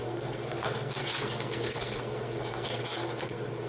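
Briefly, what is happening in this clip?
US paper banknotes handled and counted out by hand: a run of short, crisp paper rustles and soft flicks as bills are separated and laid down.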